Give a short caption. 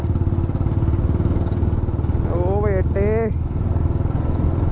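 Royal Enfield Bullet Standard 350's single-cylinder engine running steadily while the motorcycle is ridden along a street.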